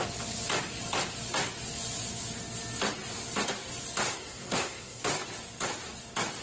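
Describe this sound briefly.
Hammer blows on the crumpled sheet-metal front fender of a 1978 Ford LTD demolition derby car, bashing the wheel arch back for tyre clearance. A few scattered strikes come first.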